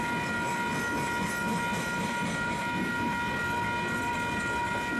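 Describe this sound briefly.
Freight train of refrigerated boxcars rolling steadily past, the wheels clattering over the rail joints, with a steady high ringing tone held over the rumble.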